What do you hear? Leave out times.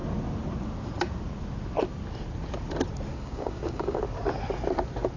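Plastic latch clips and lid of a Fluval 307 canister filter being worked open.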